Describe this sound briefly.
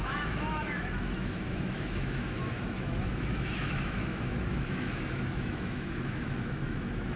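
Car driving in traffic: steady low road and engine rumble.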